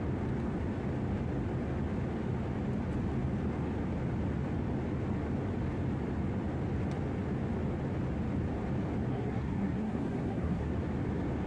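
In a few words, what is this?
car interior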